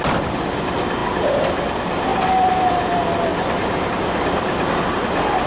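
A door on an electric train slams shut once, loudly, just after the start, as the conductor boards through the crew door. Around the middle a short thin squeal falls slightly in pitch, over the steady noise of the train at the platform.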